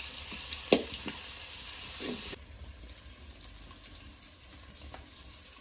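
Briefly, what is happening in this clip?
Onions and spices sizzling as they fry in oil in an aluminium pot, with a metal spoon stirring and scraping through them.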